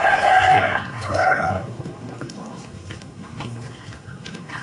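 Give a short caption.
Animal calling.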